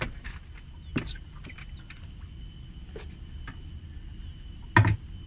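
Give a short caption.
Scattered knocks and clicks of people moving about on a small boat.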